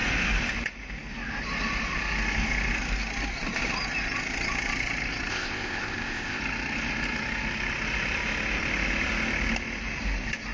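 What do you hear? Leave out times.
Racing kart engine running hard on track, its pitch rising and falling with throttle, heard from the driver's helmet with heavy rushing noise.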